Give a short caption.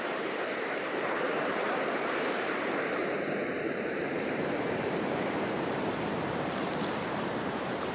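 Ocean surf washing in over a flat sandy beach, a steady hiss of breaking waves and shallow wash, with wind buffeting the microphone.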